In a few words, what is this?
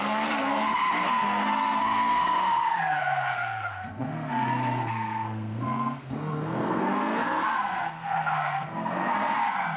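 car tyres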